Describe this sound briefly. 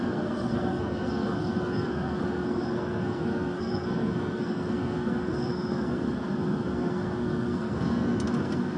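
Daejeon Metro Line 1 subway train heard from inside the car as it runs through a tunnel: a steady rumble of wheels on rail with a constant hum.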